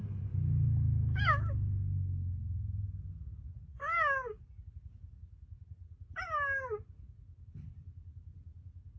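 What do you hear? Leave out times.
Cheetah chirping.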